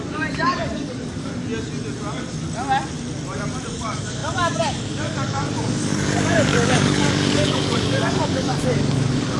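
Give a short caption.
Street traffic ambience: motor scooters running and passing along the road over a steady engine hum.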